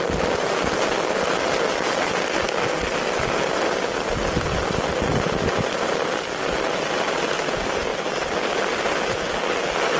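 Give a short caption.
Steady rain falling on paddy water and grass, an even hiss.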